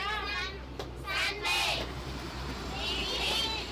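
Children's voices speaking in three short, high-pitched bursts, over a steady low hum.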